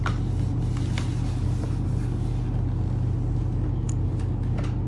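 A few light clicks and taps of small plastic toy figures being handled and set down on a tabletop, over a steady low hum.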